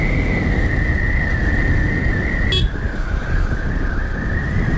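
Yamaha FZS V3's single-cylinder engine running steadily as the motorcycle rides along, with dense rumble and rushing air, and a thin high whine that sags slightly in pitch about three seconds in, just after a short click.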